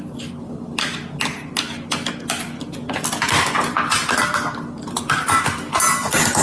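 A metal spoon tapping and scraping against a small plastic tray of wet dog food and a bowl as the food is scooped out: a string of sharp, irregular clicks, coming quicker and louder in the last second or so.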